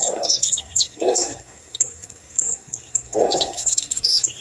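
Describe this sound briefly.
Several wild birds calling in a tree: a dense, continuous stream of short high chirps.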